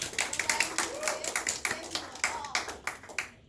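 Small audience clapping by hand, brisk and uneven, with a few voices mixed in; the clapping dies away near the end.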